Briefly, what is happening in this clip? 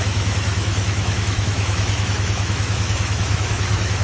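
A vehicle's engine running steadily as it ploughs through deep floodwater, with water rushing and splashing along its side.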